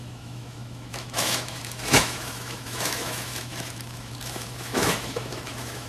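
Plastic packaging, a poly mailer bag and plastic-wrapped jeans, crinkling as it is handled, with a few short sharp rustles, the loudest about two seconds in. A steady low hum runs underneath.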